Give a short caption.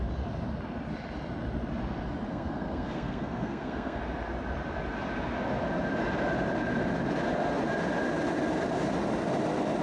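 R142 subway train pulling into a station.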